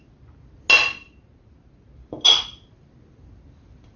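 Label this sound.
spoon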